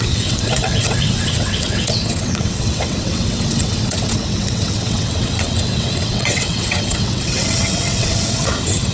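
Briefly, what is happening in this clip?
Small electric gear motors of a radio-controlled crawler crane whirring as it hoists and swings its clamshell bucket, with a run of sharp clicks and clanks from the gears and bucket.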